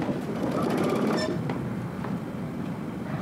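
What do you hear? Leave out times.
Domestic sewing machine stitching a seam in short runs.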